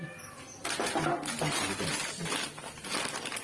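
Clear plastic parts bag crinkling as it is picked up and handled, starting about half a second in and going on in irregular rustles.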